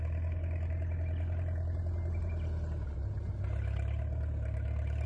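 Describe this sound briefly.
Birds chirping.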